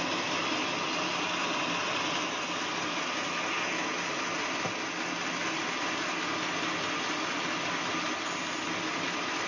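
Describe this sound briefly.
Band sawmill running steadily, a continuous mechanical noise from the saw's drive and blade.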